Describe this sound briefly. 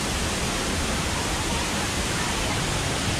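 Steady rush of a rainforest waterfall and creek, an even noise throughout.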